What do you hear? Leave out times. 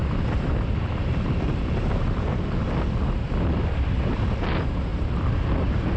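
Wind buffeting the microphone of a moving motorcycle, mixed with the bike's running and road noise: a loud, steady rush with occasional sharper gusts.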